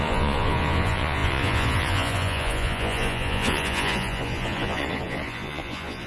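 Motorcycle tuk-tuk on the move, heard from the passenger seat: a steady low engine rumble with road and wind noise, easing off a little over the last few seconds.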